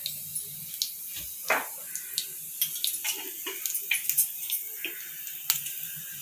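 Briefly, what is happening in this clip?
Mustard seeds popping in hot sesame oil in a cast-iron skillet.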